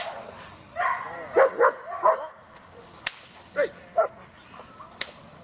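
German shepherd barking in short barks, several bunched together, while biting and pulling on a helper's padded bite sleeve in protection training. Several sharp cracks ring out between the barks.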